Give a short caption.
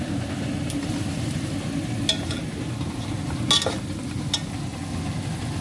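Gas hob burners running with a steady low roar under pots of simmering food, with a few light clinks of metal pots.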